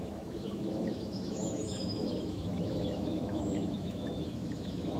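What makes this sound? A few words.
bird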